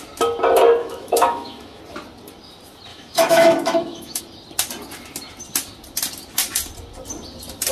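Firewood sticks clattering and knocking against the steel fire box as they are fed into a wood fire, with the fire crackling in scattered sharp clicks. The loudest clatters come about half a second in and about three and a half seconds in.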